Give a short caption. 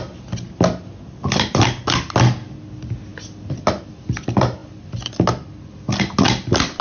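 Speed Stacks plastic cups being stacked and unstacked by hand on a stacking mat: quick runs of light plastic clacks and taps, with short pauses between the runs.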